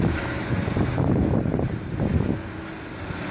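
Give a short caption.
Road traffic passing on the promenade, a continuous rumbling wash of vans and buses that swells and fades.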